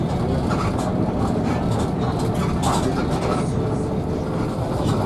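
Cabin noise of an intercity coach bus on the move: steady engine and road noise with scattered rattles and clicks.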